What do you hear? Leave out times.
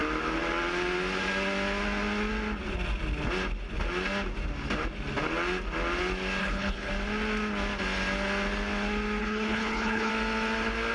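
GM Quad 4 inline-four engine of a four-cylinder circle-track race car at full race pace, heard from inside the cockpit. It climbs in pitch down each straight, holds high.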